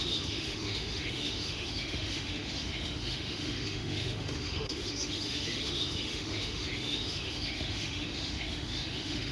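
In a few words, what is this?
birds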